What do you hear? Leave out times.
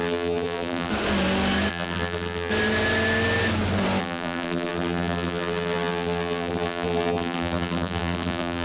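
Opel Ascona rally car's engine under hard acceleration, heard from inside the cabin: the revs climb and drop back at each of three gear changes.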